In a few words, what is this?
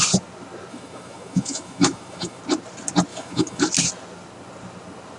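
pencil on paper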